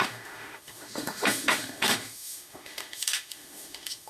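Several sharp plastic clicks and taps, scattered and irregular, from the housing of a Nokia 6111 slider phone being handled and pried at with the fingers while its casing is open.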